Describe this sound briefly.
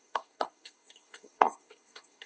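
Wooden pestle pounding a moist mix of ginger, garlic, lemongrass, chili, hạt dổi and mắc khén in a wooden mortar.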